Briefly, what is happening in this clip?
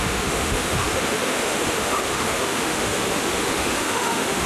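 The Borov Kamak waterfall, a tall narrow cascade falling down a rock cliff, rushing steadily with an even, unbroken sound.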